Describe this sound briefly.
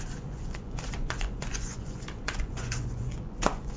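A deck of oracle cards being shuffled by hand.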